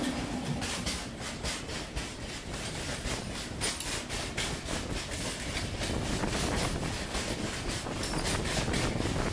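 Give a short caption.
Passenger train running at speed, heard from an open coach door: a steady rumble of wheels and air.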